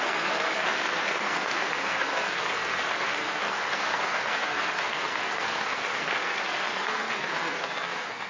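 Concert-hall audience applauding, a steady dense clapping that fades out near the end.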